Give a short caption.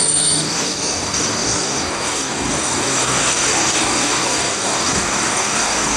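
Busy street traffic: a double-decker bus and cars running past at a junction, with a steady rumble and tyre noise.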